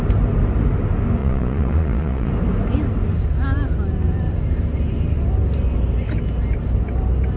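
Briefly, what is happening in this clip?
Car driving slowly, heard from inside the cabin: a steady low engine and road rumble.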